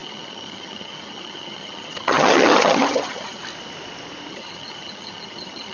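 A small hooked flathead catfish splashes at the water's surface for about a second, about two seconds in, as it is reeled in. Under it, a steady high-pitched hum and a quick repeating chirp carry on.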